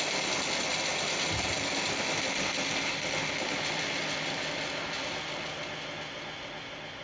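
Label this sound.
buzzing noise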